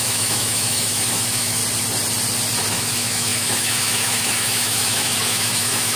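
Blue marlin steaks frying in a pan on a gas stove: a steady, even hiss over a low steady hum.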